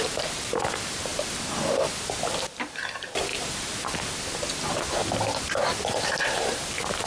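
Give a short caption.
Close-miked eating of black bean sauce instant noodles: wet chewing and biting with many short, sharp clicks, irregular and without a steady rhythm.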